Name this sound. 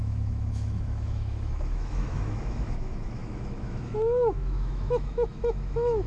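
truck engine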